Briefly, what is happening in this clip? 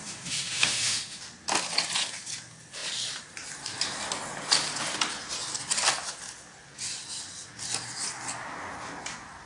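A sheet of black paper rustling and crackling as hands handle, fold and crease it, with scattered short snaps.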